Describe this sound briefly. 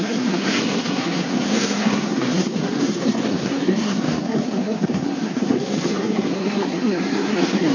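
Inside a moving car: a steady drone of engine and tyre noise, with a few brief rushes of noise from passing traffic or bumps in the road.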